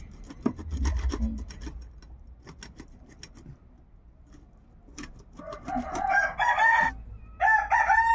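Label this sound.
rooster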